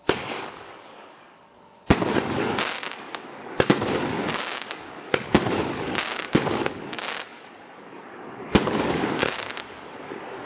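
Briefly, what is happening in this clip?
A 21-shot fireworks cake firing.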